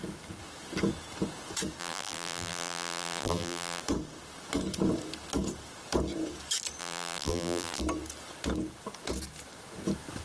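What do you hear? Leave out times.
Ontario RTAK II, a large fixed-blade knife, chopping into a fallen log.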